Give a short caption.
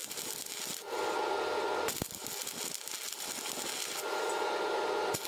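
Stick-welding (MMA) arc crackling and sizzling steadily as the electrode burns.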